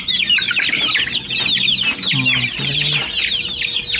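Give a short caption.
Many baby chicks peeping together: a dense, continuous chorus of high, falling peeps.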